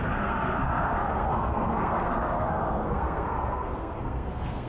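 A vehicle passing on a city street, its tyre and engine noise swelling about a second in and slowly fading away.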